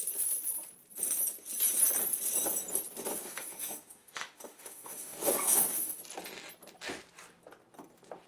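Steel cross-link tire chains clinking and rattling as they are handled and draped over a tractor's rear tire, in uneven bursts with a few sharp clanks.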